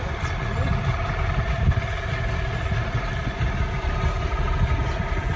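A small boat's motor running slowly at low throttle, a low steady hum, with a single short knock about one and a half seconds in.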